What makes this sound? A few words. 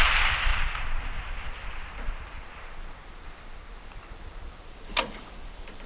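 rifle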